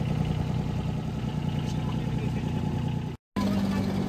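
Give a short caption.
Motorized bangka (outrigger boat) engine running steadily with a low hum.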